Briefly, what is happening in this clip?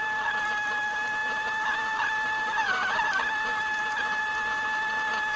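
A boat's engine and propeller heard underwater while trolling.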